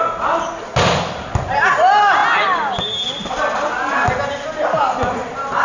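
A volleyball struck hard about a second in, the loudest sound, followed by a few lighter thuds of the ball. Players and spectators shout and call out after the hit.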